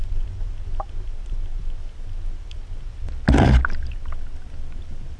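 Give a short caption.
Underwater handling noise from a GoPro in its waterproof housing: a steady low rumble with a few faint ticks.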